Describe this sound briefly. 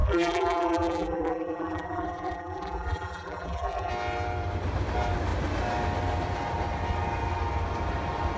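Freight train passing: the lead Norfolk Southern SD70ACU locomotive's air horn sounds a blast, breaks off briefly.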